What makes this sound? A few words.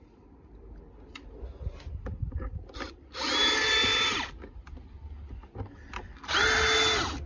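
drill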